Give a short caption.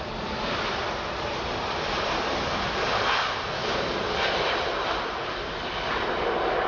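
Airbus A380's four Rolls-Royce Trent 900 jet engines at takeoff thrust as the aircraft rolls down the runway toward rotation.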